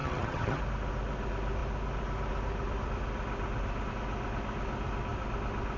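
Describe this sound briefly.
Train running slowly along the track: a steady low rumble with a constant hum from the train's drive and equipment.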